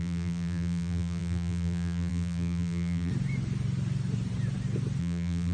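An engine idling steadily, a low even hum, with faint bird chirps now and then.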